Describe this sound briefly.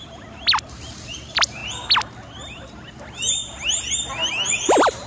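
Guinea pig squeaking.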